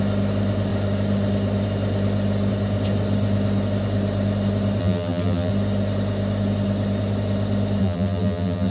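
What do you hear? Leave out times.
Engine of the crane lifting a steel road roller, heard from inside its cab, running steadily.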